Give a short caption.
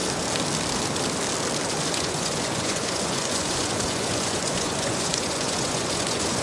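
Steady rush of a small mountain stream running over rocks.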